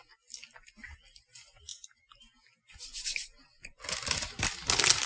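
Someone biting into and chewing a Country Ma'am chocolate chip cookie: faint small crunches at first, then louder bursts of crunching about three seconds in and over the last second and a half.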